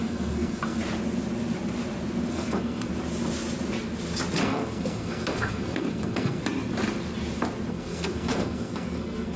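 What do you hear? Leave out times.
Kimchi being hand-mixed and moved between metal mixing bowls.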